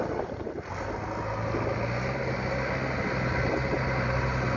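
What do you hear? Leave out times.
JCB 3DX backhoe loader's diesel engine running steadily as the machine wades through shallow water, with water churning around the wheels.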